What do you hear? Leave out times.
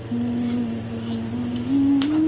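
Metal spatula scraping and tapping against a steel kadai as semolina and peanuts are stirred and roasted, over a steady low hum.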